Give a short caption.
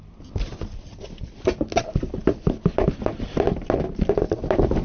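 Cardboard packaging being wrestled apart to free a tightly wedged sneaker box.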